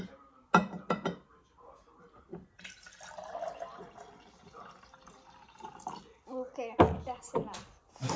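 Pickle juice poured from a glass jar into a tall drinking glass, a steady splashing pour lasting a few seconds. A few knocks from the jar being handled come near the start, and a loud knock near the end.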